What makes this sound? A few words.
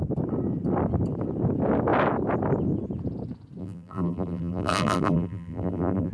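wind noise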